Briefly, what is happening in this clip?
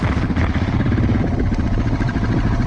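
Suzuki DR650's single-cylinder four-stroke engine running steadily as the motorcycle is ridden along a muddy dirt road.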